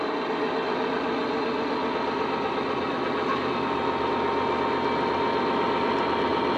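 Model Class 66 locomotive's DCC sound decoder playing the diesel engine sound of a Class 66, an EMD two-stroke V12, through its small onboard speaker as the train runs. The engine note is steady and grows slightly louder, and a thin steady whine joins about halfway through.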